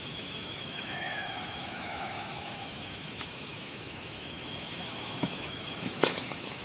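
Steady high-pitched chorus of night insects, with two faint clicks near the end.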